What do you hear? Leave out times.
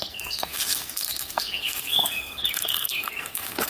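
Loose bark and soft rotten wood being torn and pried off a decaying log, a run of irregular cracks, snaps and crackles.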